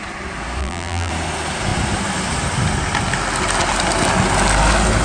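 A BMW E30 3 Series car approaching and passing through a tight bend, its engine growing steadily louder as it nears.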